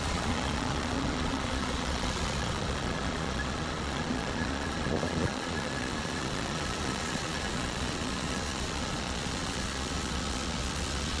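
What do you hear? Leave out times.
Freightliner FL112 truck's Mercedes-Benz diesel engine idling steadily.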